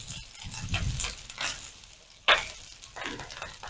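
Silicone spatula stirring sliced onions and whole spices in hot oil in a non-stick frying pan: irregular soft scrapes over a faint sizzle, with one sharper scrape about two and a half seconds in, dying away near the end.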